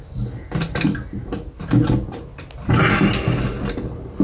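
Scattered clicks and knocks of a hand working the cistern's quarter-turn isolation tap, turning it 90 degrees to shut off the water supply; the loudest knock comes about three seconds in, followed by a brief rustle.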